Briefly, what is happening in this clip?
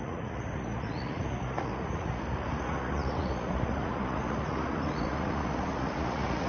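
Steady outdoor background noise, a low rumble and hiss, with faint high bird chirps repeating through it.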